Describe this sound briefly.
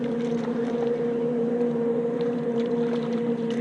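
Steady low drone of a distant motorboat engine across the water, holding one pitch throughout, with a few faint ticks over it.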